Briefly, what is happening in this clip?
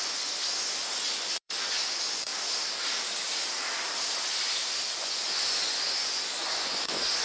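Steam car washer's nozzle blowing a continuous jet of steam.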